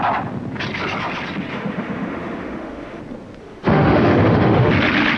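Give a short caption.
Battle sounds of shells exploding among the infantry, with gunfire in between.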